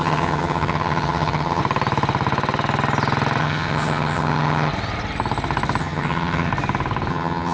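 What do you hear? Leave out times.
Motorcycle engine running with a rapid, even train of firing pulses.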